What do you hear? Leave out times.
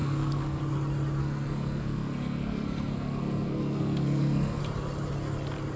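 Drivetrain of a 1/10-scale RC crawler, its 540-size 27-turn electric motor and gears, whining steadily as it drives.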